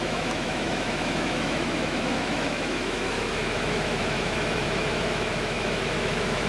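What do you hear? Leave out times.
Steady interior drone of a 2011 Orion VII hybrid transit bus standing at a stop, its engine and fans running, with a faint high steady whine over the rumble.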